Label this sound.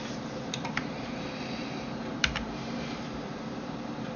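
computer keyboard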